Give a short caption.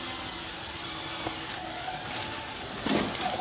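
Plastic packaging film being handled and fed into a flow wrap machine: crinkling and rustling.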